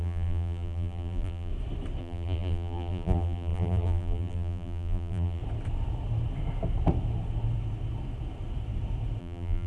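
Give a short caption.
Passenger train running on the rails, heard from inside the carriage.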